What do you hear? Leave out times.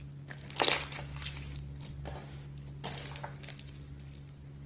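Hands kneading and squeezing clear glitter slime packed with small foam beads: irregular sticky crackling and popping as the slime is pressed and pulled.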